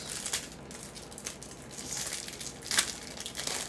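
Plastic packaging wrapper crinkling as it is handled, faint and irregular, with one sharper crackle about three seconds in.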